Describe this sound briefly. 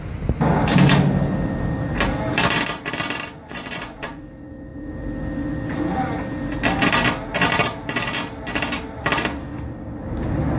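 Arc welding: a welder tack-welding a square steel-tube leg onto a steel drum, heard as several short runs of sizzling, crackling arc with pauses between the tacks.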